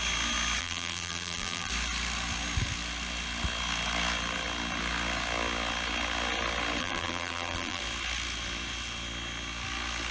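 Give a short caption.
Small unmanned helicopter's motor and rotor running in flight: a steady high whine over a low drone, the pitch sweeping as it lifts off and climbs away.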